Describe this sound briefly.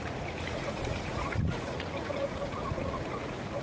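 Water trickling and splashing steadily down a stone-lined garden stream into a koi pond.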